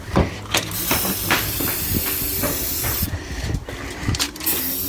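Aerosol spray-paint can spraying in two long hissing bursts, one from about a second in and another near the end, after three sharp knocks at the start.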